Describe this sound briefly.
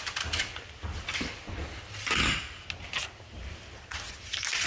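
Rustling and scraping handling sounds.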